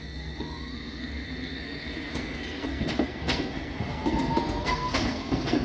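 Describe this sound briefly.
London Underground S Stock (Bombardier Movia) train.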